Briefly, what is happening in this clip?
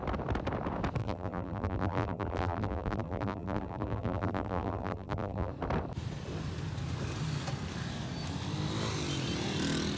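Riding in a moving road vehicle, with strong, gusty wind noise on the microphone.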